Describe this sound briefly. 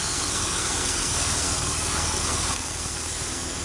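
A small engine running steadily, with a low hum and a strong steady hiss over it.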